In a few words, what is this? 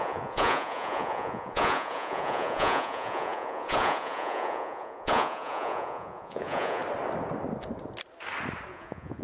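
gunshot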